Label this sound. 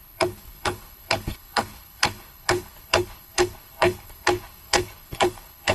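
wooden mallet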